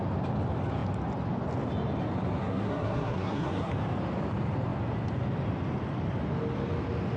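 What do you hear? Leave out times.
Steady road traffic noise on a busy city street, with cars and motorbikes going by.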